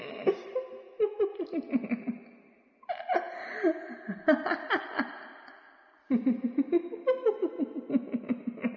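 Three bouts of sinister horror-style laughter, each starting high and breaking into quick repeated laughs that fall in pitch.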